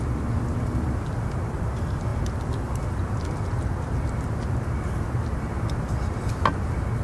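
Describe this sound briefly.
Steady low rumble of background noise.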